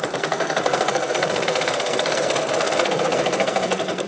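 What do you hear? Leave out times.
Sewing machine stitching a seam through fabric, with a rapid, even rhythm.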